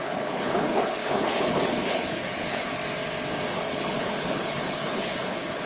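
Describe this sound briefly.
BigBoi WashR pressure washer running steadily, a constant motor-and-pump hum with a hissing background.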